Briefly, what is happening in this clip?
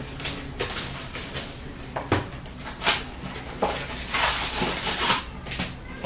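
Hockey card packs and cards handled and opened by hand: irregular rustling and crackling of wrappers and card stock, with light clicks and taps.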